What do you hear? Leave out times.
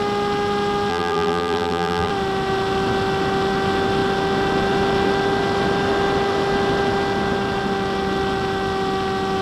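Electric motor and propeller of an F-27 Stryker RC flying wing in flight, picked up by its onboard camera: a steady high whine over wind rush.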